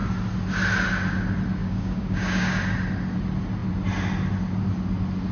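A woman breathing hard through an exercise set, one short forceful breath about every second and a half to two seconds, four in all, keeping time with her glute-bridge reps.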